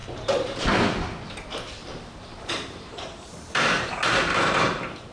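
Footsteps, then a glass door being opened. A noisy sound comes about half a second in, and the loudest ones come about three and a half to four and a half seconds in.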